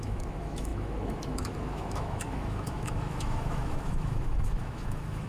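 Light clicks of chopsticks and spoons against bowls and an aluminium pot of noodles, over a low steady rumble that swells about three and a half seconds in and then eases off.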